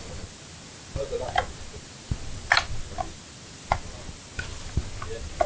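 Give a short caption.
Small, scattered clicks and taps of an Asus E410M laptop being opened up and handled by hand during disassembly.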